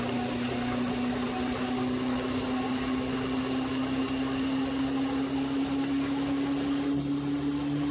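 Suzuki Bandit 600 motorcycle's engine running on the move under wind noise, its note rising slowly as the bike speeds up. The main note drops away near the end.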